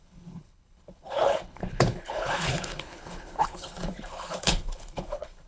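Plastic shrink wrap on a cardboard trading-card box being handled and peeled open: crinkling and rustling with a few sharp clicks, starting about a second in.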